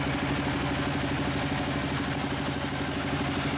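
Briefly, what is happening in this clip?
Log bandsaw mill running as its blade cuts through a giant teak log: a steady machine hum under a dense sawing hiss.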